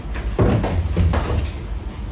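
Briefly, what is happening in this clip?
Kitchen handling knocks and thumps: a few separate knocks.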